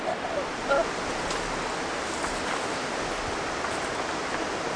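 Steady rushing of a nearby river. Two or three short chirps come about half a second in.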